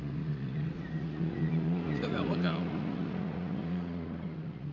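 A nearby vehicle engine running steadily at idle, a low even hum that shifts down slightly about four seconds in. A couple of short higher-pitched calls sound briefly around the middle.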